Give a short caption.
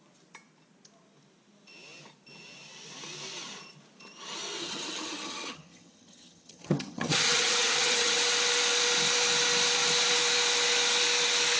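Power tools wire-brushing surface rust off a sand-blasted steel suspension arm. First a cordless drill runs in short uneven bursts.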